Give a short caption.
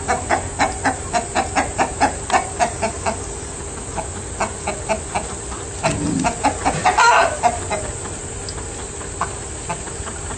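Animal calls.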